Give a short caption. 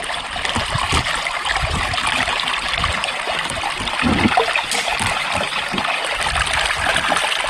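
River water flowing and rippling past snags in a steady, even rush, with occasional soft low knocks.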